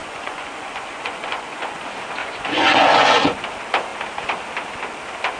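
A short scraping, crunching rustle about two and a half seconds in as a metal bombilla is pushed into damp yerba mate in a gourd. Faint scattered ticks sound throughout.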